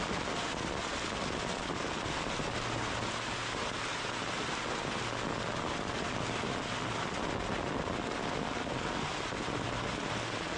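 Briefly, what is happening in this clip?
Heavy rain falling steadily on bamboo and dense foliage.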